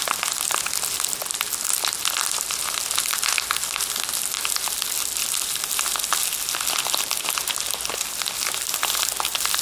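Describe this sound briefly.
Packaging around a brush being handled, its wrapper crinkling in a dense, steady crackle of tiny clicks.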